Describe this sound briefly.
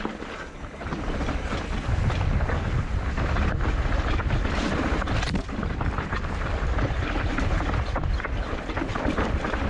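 Wind rushing over a bike-mounted camera microphone while a mountain bike clatters down a rocky technical trail, with frequent sharp knocks and rattles from the wheels and frame hitting rocks and loose stones.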